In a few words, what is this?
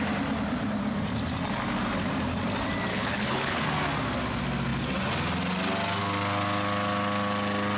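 airboat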